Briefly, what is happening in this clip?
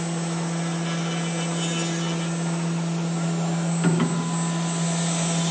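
4-axis CNC router running, its spindle carving a block of white foam.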